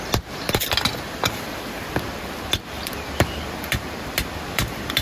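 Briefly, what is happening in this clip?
Blade chopping into a piece of wood, roughing out a wooden spoon blank.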